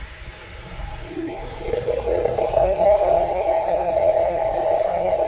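Meepo electric skateboard's brushless hub motor spinning up with no rider on the board, in high speed mode: a whine that rises in pitch for about two seconds, then holds steady.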